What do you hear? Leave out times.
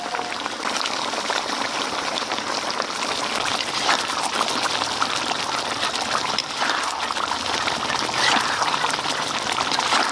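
Thick, reduced spice-paste sauce sizzling and bubbling around pork trotters in a steel wok, a steady dense crackle full of small pops.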